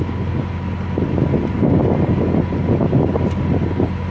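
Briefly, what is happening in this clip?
A narrowboat's engine running steadily as the boat cruises, a constant low hum with a thin steady whine above it, while gusts of wind buffet the microphone irregularly.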